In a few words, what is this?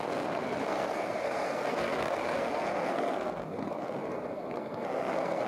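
wind noise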